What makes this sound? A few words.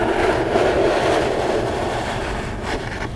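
fingernails on cardboard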